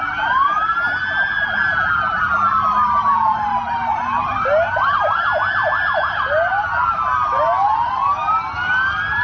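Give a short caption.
Many police vehicle sirens wailing at once, their rising and falling tones overlapping and out of step with one another.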